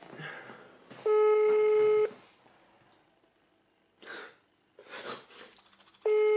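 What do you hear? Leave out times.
Phone ringback tone heard through a smartphone's speaker.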